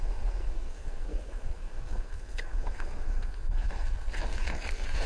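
Wind buffeting the microphone with an uneven low rumble, and a few faint clicks in the second half.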